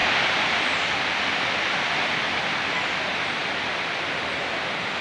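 Steady rush of a small mountain-fed stream flowing, cutting off suddenly just before the end.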